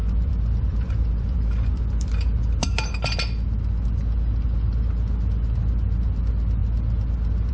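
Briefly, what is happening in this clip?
Metal tools and gas pipe fittings clinking and tapping while a gas line is connected, in scattered sharp clicks with several busier clusters, over a steady low rumble.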